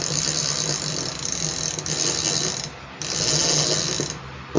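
Rapala XTP Husky 5000 spinning reel's mechanism turning with a ratcheting whirr, in two stretches: the first about three seconds long, the second about a second after a short pause. A single click near the end.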